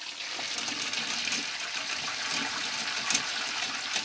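Potato chips sizzling in hot oil in a chip pan with a wire basket during their second fry: a steady hiss dotted with crackles, a little louder from about half a second in.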